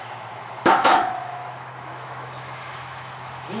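A single sharp metal clank about a second in, with a short ringing tone that dies away, as the metal satellite dish and its mounting arm are handled. After it, wind chimes tinkle softly with thin high notes.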